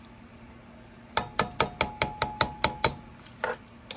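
A cooking spatula knocking against a nonstick wok: a quick, even run of about ten knocks, the pan ringing faintly under them, then one more knock. A low steady hum runs underneath.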